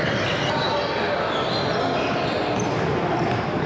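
Busy gym noise: many basketballs bouncing on a hardwood court, with the chatter of players' voices and a few short high squeaks from sneakers.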